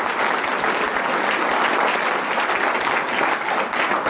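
A large congregation applauding, many hands clapping in a steady, dense patter.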